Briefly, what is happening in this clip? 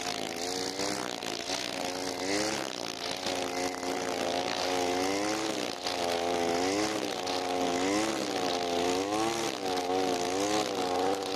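Alpina Star 55DP two-stroke petrol trimmer running at high revs while cutting tall grass.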